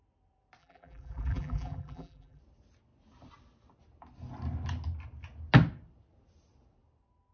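Chest-of-drawers drawer sliding open, then a few seconds later sliding closed and shutting with a sharp thunk.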